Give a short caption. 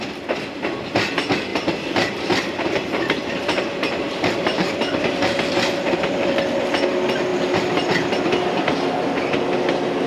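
JR 115-series electric multiple unit running past close by, its wheels clicking rhythmically over the rail joints.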